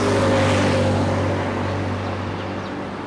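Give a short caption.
Road vehicle engines running, with a vehicle passing close by.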